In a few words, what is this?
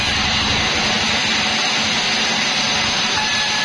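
band sawmill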